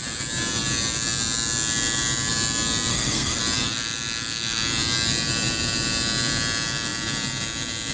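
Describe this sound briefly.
Electric hair clipper buzzing steadily as it cuts through thick hair, its level swelling a little each time the blade passes into the hair.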